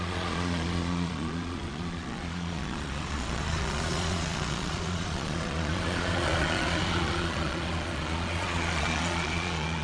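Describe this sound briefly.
Street traffic: engines of passing vehicles running under a steady low hum, swelling and fading several times as vehicles go by.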